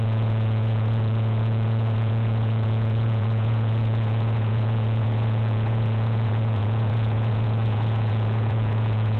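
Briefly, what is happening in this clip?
Motor scooter engine running at a steady pitch while cruising at constant speed, over a rush of wind and road noise.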